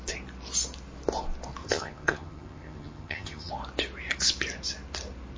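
Close-miked ASMR whispering: soft, breathy whispered sounds with sharp lip and mouth clicks, over a steady low hum.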